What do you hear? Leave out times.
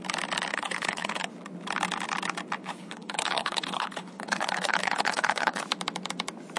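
Steady typing on an Epomaker TH96 mechanical keyboard with Epomaker Flamingo switches and a silicone-dampened case and plate: a continuous stream of fast keystroke clacks.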